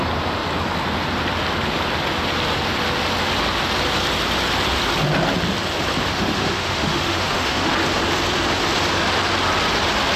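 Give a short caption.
Volvo EC290B LC tracked excavator's diesel engine running steadily, with the rumble and hiss of the machine at work.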